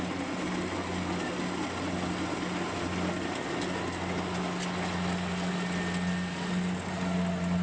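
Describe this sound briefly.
Kubota DC70 combine harvester's diesel engine running steadily as the machine tracks through a flooded rice paddy, a constant low hum.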